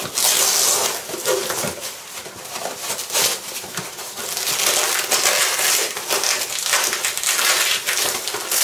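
Hook-and-loop (Velcro) fastening on a nylon plate carrier and cummerbund being ripped apart in long rasping pulls, with the fabric and webbing rustling as the cummerbund comes free.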